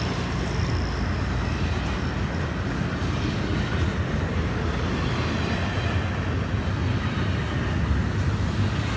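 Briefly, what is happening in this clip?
Florida East Coast intermodal freight train's container and piggyback-trailer flatcars rolling past close by.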